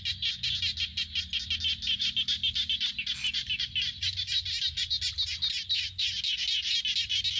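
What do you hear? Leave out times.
A dense chorus of frogs calling from a flooded field, a steady stream of rapid pulses.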